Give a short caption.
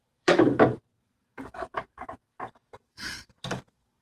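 Plastic-and-rubber air-intake elbow being twisted and pulled loose from the throttle body by hand.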